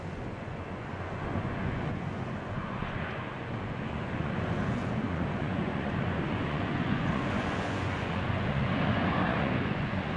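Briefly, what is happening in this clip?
Jet engines of an Airbus A330-202, twin General Electric CF6-80E1 turbofans, running during the takeoff roll.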